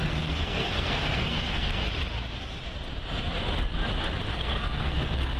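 Busy city-centre street sound: buses and cars running through the square, mixed with the chatter of a dense crowd of pedestrians. The low engine hum eases a little about halfway through and comes back near the end.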